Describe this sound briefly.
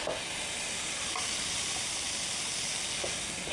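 Croissant dough sizzling inside an electric waffle maker as croffles cook.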